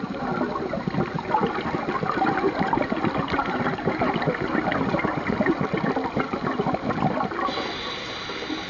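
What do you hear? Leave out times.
A scuba diver breathing through a regulator.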